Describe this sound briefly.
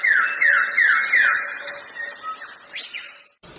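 Ducklings peeping faintly.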